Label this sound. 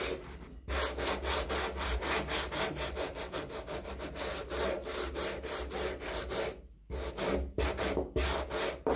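hand tool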